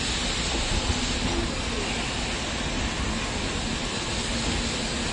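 Steady hiss of high-pressure water jets spraying onto the side of a slowly moving passenger coach in an automatic train washing plant, with a faint steady hum underneath.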